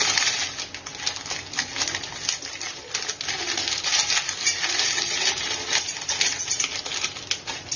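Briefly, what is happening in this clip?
Plastic Oreo biscuit packets crinkling as the biscuits are squeezed out one by one, with quick clicks and light knocks as they drop into a steel mixer-grinder jar.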